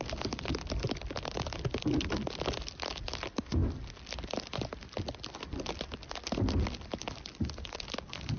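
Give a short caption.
Wind on the microphone.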